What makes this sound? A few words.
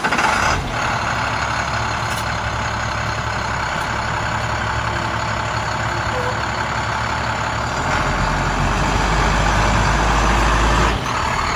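truck engine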